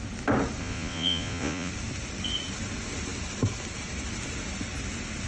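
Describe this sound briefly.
Seasoning shakers being shaken and knocked over a wok.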